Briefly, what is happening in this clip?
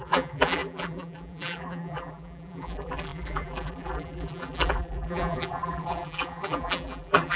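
A 10 mm wrench clinking on licence-plate bolts and the metal plate knocking and rattling as it is unbolted and lifted off the bumper: a run of sharp, irregular clicks and clanks.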